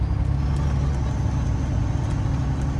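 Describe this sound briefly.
Truck engine running under way, heard inside the cab.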